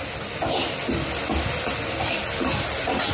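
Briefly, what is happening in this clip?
A metal spatula scrapes and stirs chopped vegetables sautéing in a little oil in a black non-stick kadai, with a steady sizzle underneath.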